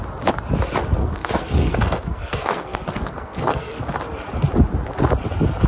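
Footsteps walking in shallow snow, about one step a second, with a low rumble of wind on the microphone.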